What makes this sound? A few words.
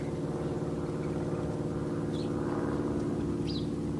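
quail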